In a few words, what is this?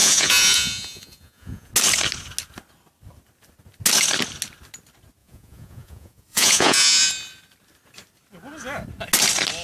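suppressed pistol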